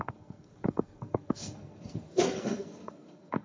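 Scattered light taps and clicks from objects and hands being handled close by, with a short burst of rustling a little past the halfway point.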